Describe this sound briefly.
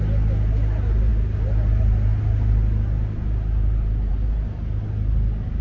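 City street traffic: a steady, heavy engine rumble from vehicles close by, with passers-by talking in the background.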